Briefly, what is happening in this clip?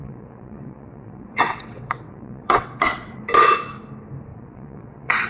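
Metal spoon clinking and scraping against a ceramic plate while scooping rice.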